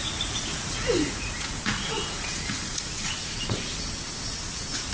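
Steady outdoor background noise in woodland, with a few faint sharp clicks and a brief falling sound about a second in.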